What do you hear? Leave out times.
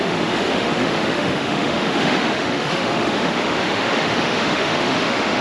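Ocean surf: small waves breaking and washing up a sandy beach, a steady rushing that swells now and then as a wave breaks.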